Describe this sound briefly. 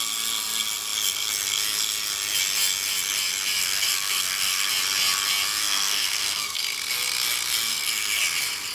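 Electric disc sander (angle grinder) running with an abrasive disc pressed onto rusty steel plate, stripping rust and scale down to bare metal.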